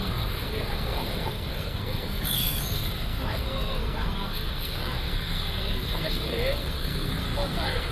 Xinxing Rd., Shengang Township - Fishmonger
Fishmonger, Scrape off scales, The sound of birds, Traffic sound, Vendors
Changhua County, Taiwan